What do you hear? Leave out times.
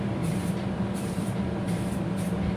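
Short, repeated bursts of hiss from a 2K clear-lacquer aerosol spray can coating the part, over a steady low hum.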